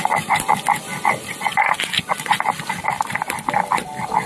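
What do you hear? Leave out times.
Stone roller rubbed back and forth over a flat grinding stone (sil-nora), crushing ginger and green chillies into a paste.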